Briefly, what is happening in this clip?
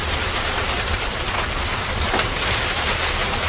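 Steady heavy rain with fine drop patter.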